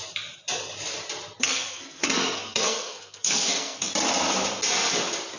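A string of loud knocks and rubbing noises close to the microphone, each starting sharply and lasting about half a second to a second, before stopping near the end.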